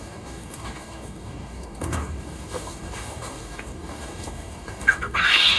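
Handling noises while working with puppy pads and scissors. There is a knock about two seconds in, then a sharp click and a short, loud rustle near the end.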